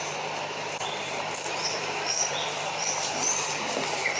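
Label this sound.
bird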